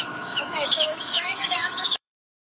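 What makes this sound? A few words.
falcon chick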